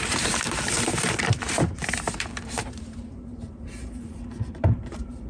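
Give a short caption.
Papers and storage items being handled and slid onto a cabinet shelf.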